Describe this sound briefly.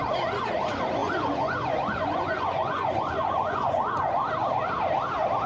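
A vehicle siren: two slow rising-and-falling wails.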